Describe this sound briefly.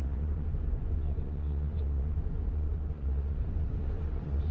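Fishing boat's engine running steadily, a loud low rumble.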